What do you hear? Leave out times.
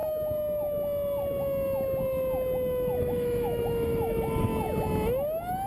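Fire truck siren wailing.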